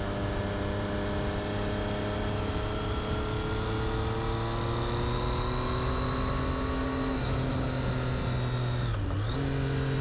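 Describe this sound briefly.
Triumph Street Triple RS inline three-cylinder motorcycle engine running under way, its note rising and falling slowly with the throttle over rushing wind noise.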